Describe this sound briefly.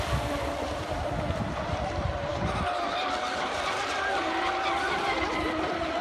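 Several electric 6S sports hydro RC boats racing, their motors and propellers whining at high pitch, the pitch of each rising and falling as the boats pass.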